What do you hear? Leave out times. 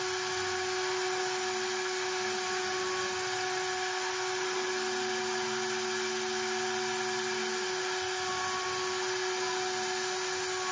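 CNC wood lathe carving a wooden baluster: the high-speed carving spindle runs with a steady whine as it cuts the wood, over a lower motor hum that comes and goes.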